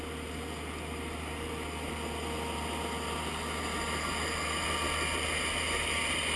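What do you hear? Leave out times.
Snowcat engine running with a steady low drone, growing slowly louder as the snowcat comes closer.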